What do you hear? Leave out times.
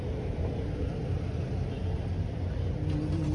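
Steady street noise of idling and passing cars, deep and continuous, with a few faint voices.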